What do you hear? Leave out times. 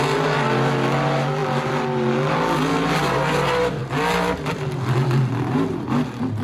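Monster truck engines revving hard and easing off again and again as the trucks race.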